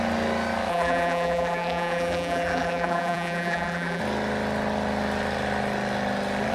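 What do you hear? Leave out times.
Ford V8 engine held at high revs in a burnout.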